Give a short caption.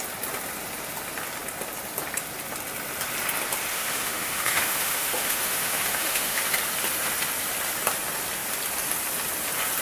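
Noodles, egg and prawns sizzling in a hot Lodge cast iron skillet while being stir-fried, with small scrapes and taps of a wooden spatula.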